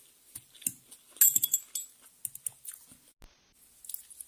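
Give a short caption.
Close-up chewing and crunching of fried rice and crispy fried fish, with irregular short clicks of a utensil against a ceramic plate.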